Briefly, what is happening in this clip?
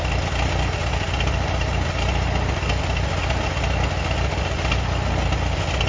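Antique 1930s car engine idling steadily, a low even running sound with no revving or change in speed.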